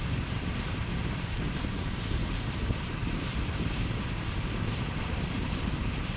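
Triumph Bonneville T120's 1200 cc parallel-twin engine and exhaust running steadily at highway cruise, mixed with wind noise on the microphone. A single short tap about two and a half seconds in.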